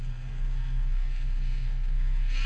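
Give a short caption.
A snowmobile engine runs with a steady deep note.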